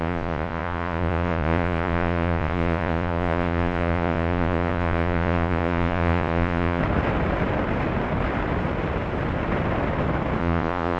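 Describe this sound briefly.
Steady wind rush buffeting the microphone over a motorcycle's engine and tyre drone at highway cruising speed.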